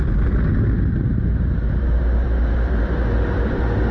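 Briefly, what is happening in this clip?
Car wash dryer blowers pushing high-powered air over the car's hood: a loud, steady rush of air with deep wind buffeting on the microphone.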